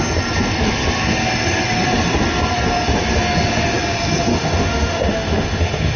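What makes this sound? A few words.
train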